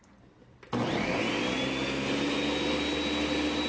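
Countertop blender switching on about a second in and running steadily, its motor whine rising in pitch as it spins up and then holding level while it mixes an egg batter.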